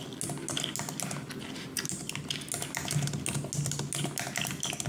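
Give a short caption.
Rapid, irregular clicking and tapping, much like typing on a keyboard, going on almost without a break apart from a few short pauses, over a steady low hum.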